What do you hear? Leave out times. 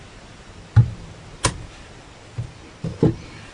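Clear acrylic stamp block tapped on an ink pad and pressed down onto cardstock on a stamping mat.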